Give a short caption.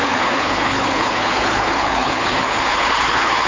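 Double-decker bus engine running as the bus drives off, heard inside an enclosed concrete bus station.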